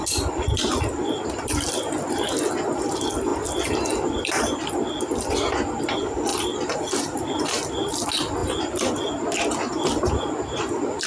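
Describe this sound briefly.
Eating rice and curry by hand: fingers squishing and mixing wet food on a steel plate, with chewing and small wet clicks and smacks at irregular intervals.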